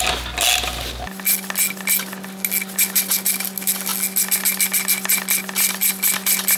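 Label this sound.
ratchet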